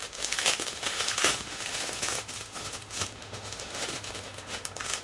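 Plastic packaging of diamond-painting drill bags crinkling and rustling as it is handled, in irregular bouts, loudest near the end.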